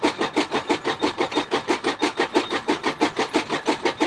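Wooden pestle grinding in a kundi (mortar bowl), a steady run of scraping strokes about four to five a second.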